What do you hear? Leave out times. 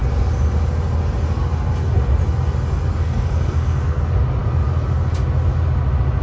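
Diesel railcar KiHa 3710 heard from inside the car, with a steady low engine drone and rumble throughout.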